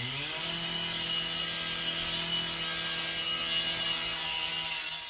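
Angle grinder cutting through a metal surveillance mast: its motor whine rises in pitch over the first half-second, then holds steady under the hiss of the disc biting the metal. It cuts off suddenly near the end.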